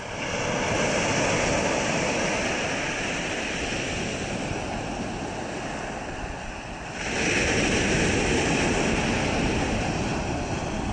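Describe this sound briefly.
Sea waves breaking and washing up on the shore, swelling and ebbing.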